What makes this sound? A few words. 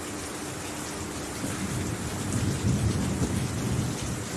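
rain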